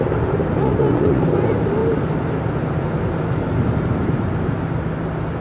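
A steady low engine drone under a constant outdoor hiss, with faint distant voices about a half to two seconds in. A brief rush of noise at the very start.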